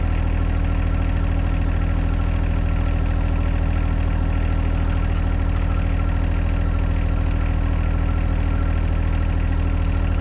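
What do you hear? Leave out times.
John Deere 2025R compact tractor's three-cylinder diesel engine starting up and settling into a steady idle.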